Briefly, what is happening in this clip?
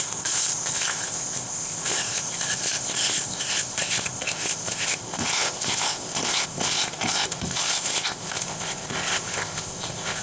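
Steady high-pitched drone of an insect chorus.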